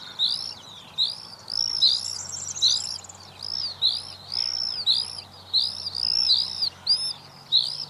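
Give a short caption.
Songbird singing.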